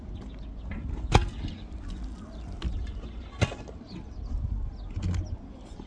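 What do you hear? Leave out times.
Outdoor rural ambience: distant livestock bleating now and then and faint bird calls.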